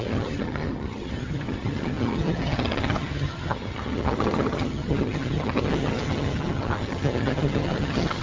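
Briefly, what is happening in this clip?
Wind buffeting the microphone of a mountain bike's camera while riding a dirt singletrack, over a rumble from the tyres and repeated knocks and rattles from the bike on bumps.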